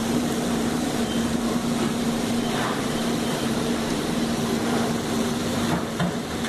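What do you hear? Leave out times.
Skirt steak and onions sizzling in a pan over a gas burner, a steady hiss with a low hum underneath.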